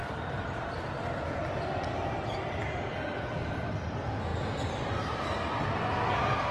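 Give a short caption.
Indoor gym during a youth volleyball match: balls thudding on the court amid a steady mix of players' and spectators' voices in the hall.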